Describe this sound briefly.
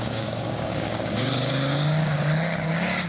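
Ford Escort Mk2 rally car's engine revving hard, its pitch rising and falling again and again through gear changes and lifts off the throttle as it works through a hairpin.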